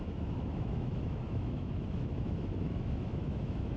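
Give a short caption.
Steady, loud wind noise at a rider's ear from a microphone inside a motorcycle helmet, at about 55 mph behind a Piaggio flyscreen on a Vespa GTS 300 scooter, heavy in the low rumble. At this speed the flyscreen setup measures about 74 to 78 dB at the ear.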